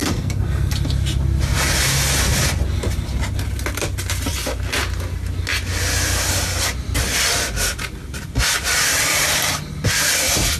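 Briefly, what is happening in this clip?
Hands rubbing and smoothing an adhesive silk-screen transfer down onto a glass pane to press out air bubbles, in irregular strokes with short pauses between them.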